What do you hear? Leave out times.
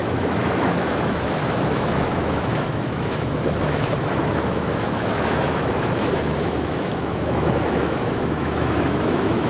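Powerboat engines running at speed, under the rush of their hull wake and spray, with wind on the microphone.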